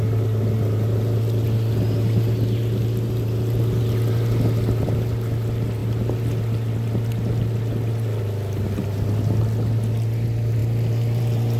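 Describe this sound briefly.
A small open boat's outboard motor running steadily under way, with its pitch shifting slightly a few times.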